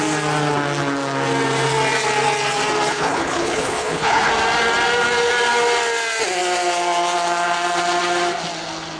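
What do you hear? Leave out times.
Porsche 991 RSR race cars' naturally aspirated flat-six engines at full race pace, pitch climbing through the gears and dropping on shifts and braking as the cars pass, several times over.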